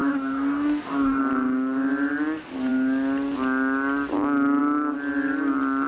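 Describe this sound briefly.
Banded bullfrog (Kaloula pulchra) calling with its throat sac blown up.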